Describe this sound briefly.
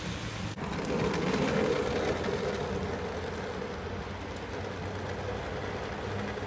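Wet parking-lot ambience: a steady wash of traffic and wet-pavement noise.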